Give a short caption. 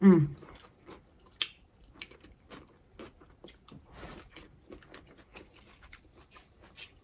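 Close-up biting and chewing of a crisp shrimp tostada, with many quick crunches throughout.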